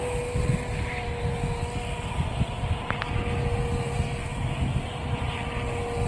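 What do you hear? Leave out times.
HJ808 toy RC speedboat's electric motor whining at a steady high pitch as the boat runs across the river.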